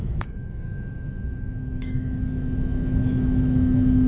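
A 256 Hz tuning fork is struck twice, about a second and a half apart, each strike giving a bright metallic ping. Its steady hum then swells louder near the end as the air column in the resonance tube over water is brought into resonance.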